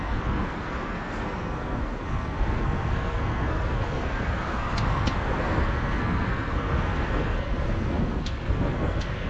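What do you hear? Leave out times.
Road traffic noise heard from a moving bicycle: a steady rumble of cars and low wind noise.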